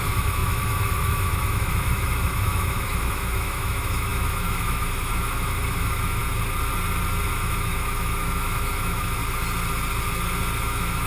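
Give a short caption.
Car driving noise picked up by an action camera mounted on the car: a low rumble of engine, tyres and wind, with a few brief clicks.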